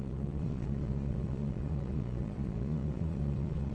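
Scania R440 truck's 13-litre straight-six diesel running steadily at low speed, heard from inside the cab as the truck manoeuvres: an even, low-pitched engine noise.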